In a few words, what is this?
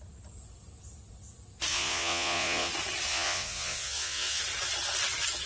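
running water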